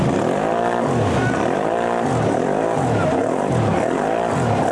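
Engine of a lifted, portal-geared mud ATV revving up and dropping back over and over, about once a second, as it churns through deep mud.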